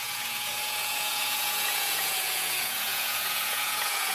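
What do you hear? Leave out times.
Electric power tool cutting into wood, its motor whine dipping again and again as it bites in and recovering as it eases off, over a rasping hiss.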